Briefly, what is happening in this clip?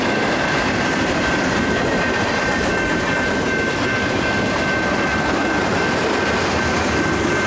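Freight train cars rolling steadily past at close range, wheels on rail, with a steady high-pitched ringing.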